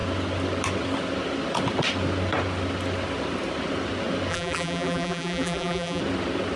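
Steady fan-like hum with a handful of sharp clicks and taps, the loudest about two seconds in.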